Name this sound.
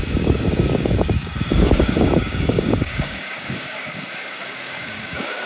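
steam locomotive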